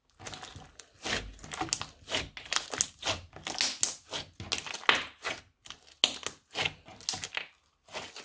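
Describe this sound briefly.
Clear glitter slime being squeezed, pressed and stretched by hand, giving sticky crackling pops.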